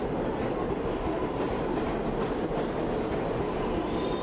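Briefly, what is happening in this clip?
R188 subway train running into an elevated station along the platform, a loud steady rumble of wheels on rail.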